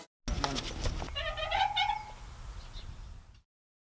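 Playground swing creaking as someone sits rocking on it: a few clinks from the chains, then a couple of short, high squeaks that glide in pitch. The sound cuts off shortly before the end.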